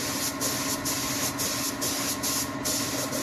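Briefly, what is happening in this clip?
Gravity-feed air spray gun hissing as it sprays finish onto an MDF cabinet.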